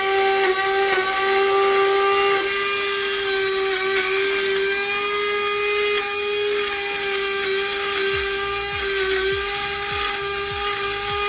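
Small electric mini grinder's motor running steadily with a loud high whine while grinding dry crackers into crumbs. The whine dips briefly near the end.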